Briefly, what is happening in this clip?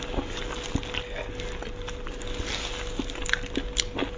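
Close-miked chewing and wet mouth sounds of someone eating a soft sausage.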